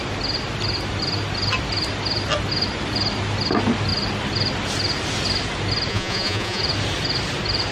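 A cricket chirping in a steady rhythm, about two chirps a second, over a faint low hum, with one brief knock about three seconds in.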